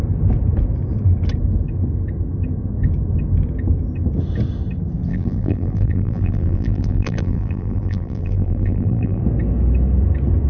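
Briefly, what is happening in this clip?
Car cabin noise while driving: a steady low rumble of engine and tyres on the road.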